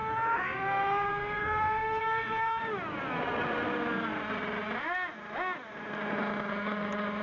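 Thunder Tiger MTA4 S28 monster truck's .28 nitro engine running at high revs, its pitch climbing for about three seconds before dropping off as the throttle is released. Two quick throttle blips follow a couple of seconds later, then the engine settles to a steady idle.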